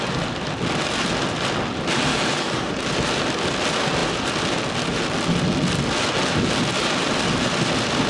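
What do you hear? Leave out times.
Heavy thunderstorm downpour on a car's windshield, heard from inside the car: a loud, steady hiss that dips briefly a few times.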